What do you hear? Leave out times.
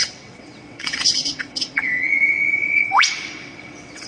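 Bird-of-paradise (cendrawasih) calling: bursts of rapid, sharp squawking and whistled notes, broken by short pauses.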